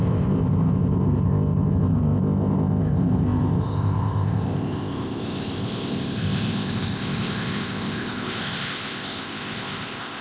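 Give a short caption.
Case IH MX210 light super stock pulling tractor's turbocharged diesel engine under full load on a pull.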